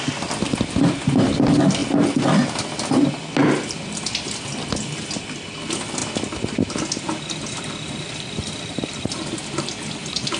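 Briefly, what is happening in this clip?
A kitchen knife scraping rapidly along a horse mackerel's side.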